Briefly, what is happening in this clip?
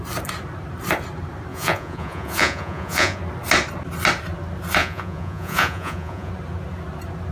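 Kitchen knife slicing cucumbers on a plastic cutting board.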